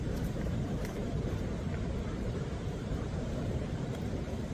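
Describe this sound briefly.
Ocean surf breaking, a steady low rush.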